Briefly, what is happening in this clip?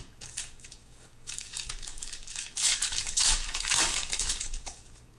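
Foil trading-card pack wrapper crinkling and tearing as it is opened, with cards rustling and flicking between hands.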